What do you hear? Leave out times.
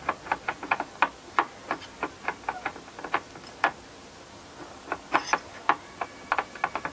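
Metal spoon stirring a crumbly flour-and-oil dough in a ceramic bowl: faint, irregular quick clicks and scrapes as the spoon knocks and drags against the bowl.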